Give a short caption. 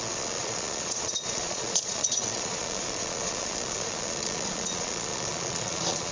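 Metal clicks and clinks of a balisong (butterfly knife) being flipped, its handles and blade knocking together.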